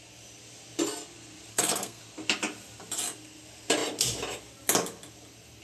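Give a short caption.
Kitchen utensils clattering.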